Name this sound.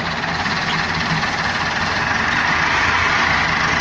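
tractor engine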